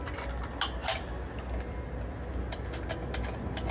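Wall-mounted key lockbox being handled: a series of small mechanical clicks and rattles, with two sharper, louder clicks about a second in.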